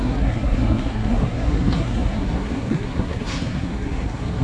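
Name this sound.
traffic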